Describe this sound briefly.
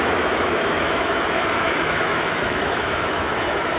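Boeing 747-400's four turbofan jet engines running as the airliner taxis: a loud, steady jet rumble and hiss that eases off slowly.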